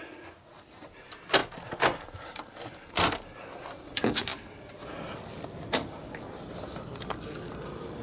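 A handful of clicks and knocks from a uPVC balcony door's handle and frame as it is opened, the loudest about two and three seconds in. From about halfway through, a steady outdoor city background noise.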